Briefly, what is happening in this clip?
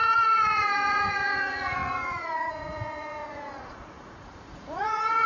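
Cats in a close standoff yowling at each other.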